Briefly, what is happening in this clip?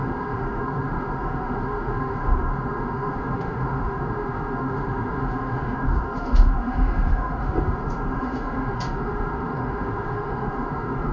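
A steady machine hum holding several fixed tones, with a few faint ticks here and there.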